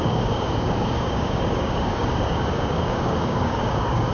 Mijas, Prowincja Malaga, Hiszpania - Night in Mijas
Late night in Mijas, with crickets and nearby highway as the leads. Recorded with Zoom H2n.